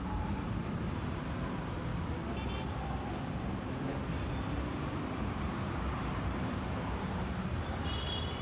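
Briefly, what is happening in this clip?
Steady street traffic noise from passing cars and motorbikes, with occasional voices of passersby mixed in.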